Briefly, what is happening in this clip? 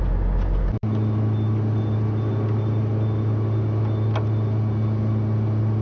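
Truck being driven on the road: steady engine and road noise.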